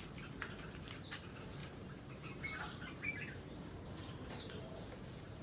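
Steady high-pitched drone of insects, with short falling chirps from red-whiskered bulbuls scattered through it, a small cluster near the middle.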